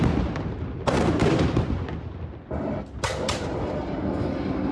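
USS Constitution's guns firing black-powder blank rounds in turn. There is a heavy report about a second in and three sharper reports in quick succession around three seconds, each trailing off into a rumbling echo.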